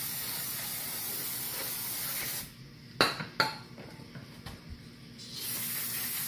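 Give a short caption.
Aerosol carburettor cleaner hissing out of its straw into a lawnmower carburettor in several long sprays.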